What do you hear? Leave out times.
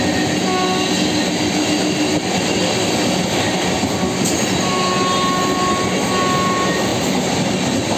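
Loud, steady rail noise of passenger trains running side by side, heard through an open train door: wheels rumbling on the track with clickety-clack over the rail joints.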